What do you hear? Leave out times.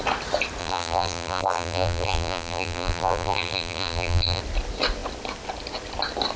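A person chewing crunchy food: irregular crisp crackles.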